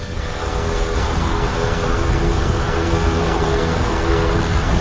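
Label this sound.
aircraft engine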